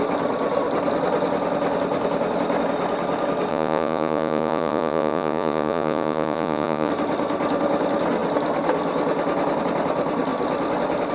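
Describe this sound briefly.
Singer EM9305 embroidery machine stitching out a design: the needle runs at a fast, even rate, with a steady mechanical hum and a faint tone that wavers slightly in pitch.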